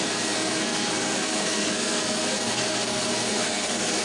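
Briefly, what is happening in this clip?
Wasino Meister V3 CNC surface grinder running its automatic dressing and slot-grinding cycle.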